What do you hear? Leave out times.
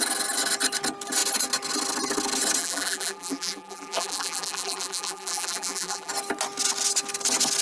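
Sandpaper rubbed by hand over a wooden chair seat in rapid back-and-forth strokes, with a steady hum underneath.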